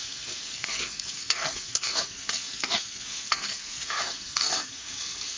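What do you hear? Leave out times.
Diced green beans and carrots frying with ginger and garlic in hot oil in a pan, a steady sizzle.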